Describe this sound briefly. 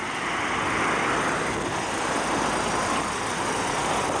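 Loud outdoor street noise.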